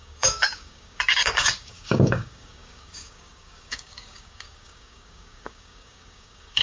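Small metal carburetor parts clicking and clinking in a stainless steel parts tray: several light clicks, a heavier knock about two seconds in as the Tecumseh carburetor body is set down in the tray, then two more clicks near the end.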